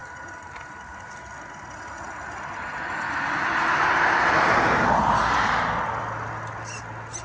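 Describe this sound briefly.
Electric motors of two RC scale crawler trucks, an RC4WD Trail Finder 2 and a long-wheelbase Axial SCX10, whining steadily as they crawl.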